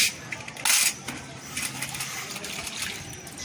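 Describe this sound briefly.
Fresh green stalks rustling and snapping as they are stripped and trimmed by hand.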